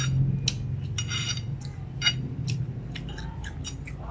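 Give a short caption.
Metal fork scraping and clinking against a plate of fettuccine as pasta is twirled: a run of short clicks and scrapes.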